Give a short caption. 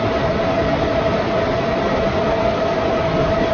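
Brushless motors and propellers of a 7-inch FPV quadcopter running in flight: a steady whine holding nearly one pitch over a rushing noise of wind and prop wash.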